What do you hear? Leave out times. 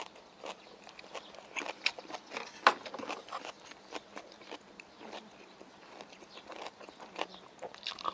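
Close-miked chewing of kimchi and rice: soft wet clicks, smacks and small crunches at irregular intervals.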